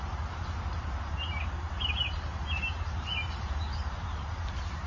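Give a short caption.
A driver striking a golf ball off the tee.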